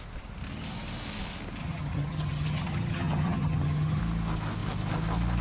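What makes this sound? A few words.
jeep engine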